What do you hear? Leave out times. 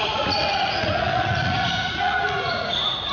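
Basketball game play in a gym: the ball bouncing on the hardwood floor amid players' voices calling out, echoing in the large hall.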